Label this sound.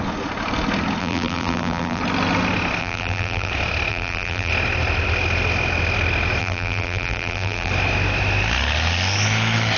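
truck engine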